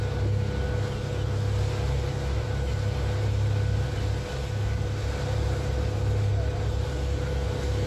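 Motorboat engine running steadily under way: a low drone with a thin steady whine above it, over the rush of water and wind.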